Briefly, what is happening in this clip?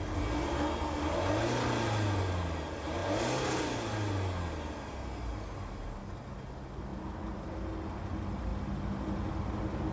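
2017 Range Rover Velar's diesel engine heard at the rear of the car, idling and revved in two quick blips.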